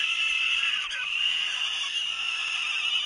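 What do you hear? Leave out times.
Young falcons screaming over and over in harsh, wailing calls: nestlings begging and competing over food at the nest.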